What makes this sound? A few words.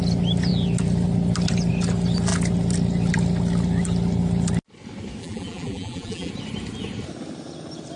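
bait preparation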